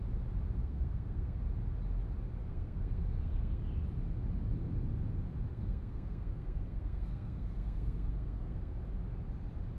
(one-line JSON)
{"title": "中興公園, Xinyi Dist., Taipei City - Thunder sound", "date": "2015-07-23 13:26:00", "description": "in the Park, Thunder sound", "latitude": "25.03", "longitude": "121.56", "altitude": "17", "timezone": "Asia/Taipei"}